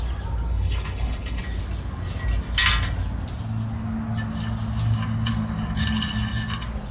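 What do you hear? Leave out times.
Small birds chirping in a garden.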